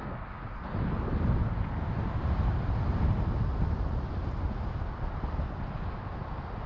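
Wind rushing over the camera microphone of a paraglider in flight: a steady, buffeting noise, heaviest in the low end.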